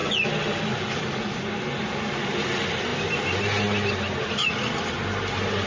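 Canaries chirping: two short, high chirps that fall in pitch, about four seconds apart, with a quick run of faint peeps in between, over a steady low background hum.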